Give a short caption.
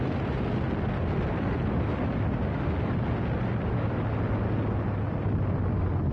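Wind rushing over the microphone of a moving motorcycle, over the steady low drone of its engine.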